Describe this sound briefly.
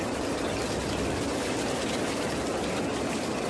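Steady rain, an even hiss.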